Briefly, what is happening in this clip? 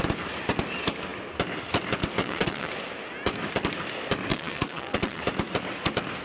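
Ground-level firework fountain going off, a dense run of rapid, irregular crackles and pops.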